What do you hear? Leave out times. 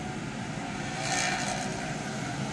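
Motorcycles with loud, modified exhausts revving along a city road, heard from high above over a steady hum of traffic.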